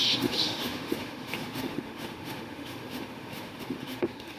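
Pencil scratching on paper in a run of quick, short hatching strokes, with a couple of sharper clicks near the end.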